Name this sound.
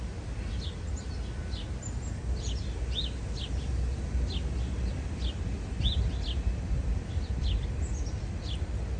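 train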